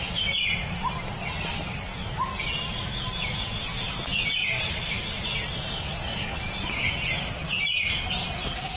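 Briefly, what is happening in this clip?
Woodland ambience.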